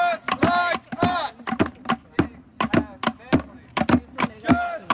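Protest drums struck with drumsticks, beating a steady quick rhythm. Voices chant over the beat at the start and again near the end.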